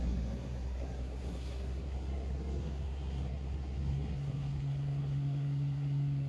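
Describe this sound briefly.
Pickup trucks driving through deep floodwater.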